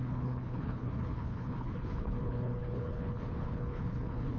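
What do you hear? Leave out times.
Turbocharged 2013 Scion FR-S's 2.0-litre flat-four engine through a custom titanium center-exit exhaust, heard from inside the cabin as the car pulls up through the gears.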